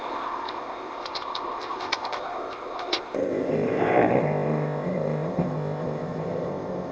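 Highway traffic and road noise heard from a moving car, with a few sharp clicks in the first half. After a cut, a sports car's engine runs hard close by, growing louder as it draws alongside, its pitch dropping once about two-thirds of the way through.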